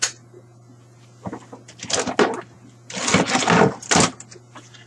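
Plastic action figures clattering and rustling against each other and a plastic storage tote as a hand rummages through the pile, with a sharp knock at the start and another about four seconds in.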